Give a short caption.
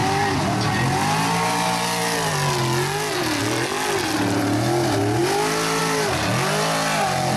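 Mega truck engines revving hard again and again, the pitch swinging up and down with each stab of the throttle.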